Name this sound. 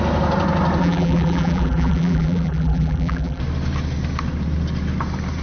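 car engine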